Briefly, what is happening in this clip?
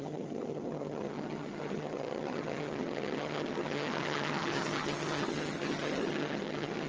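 Ocean surf breaking and foam washing up the sand, with wind buffeting the microphone.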